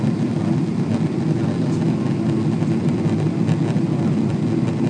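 Steady roar of an airliner cabin, the jet engines and rushing airflow heard from inside the plane as it descends toward landing.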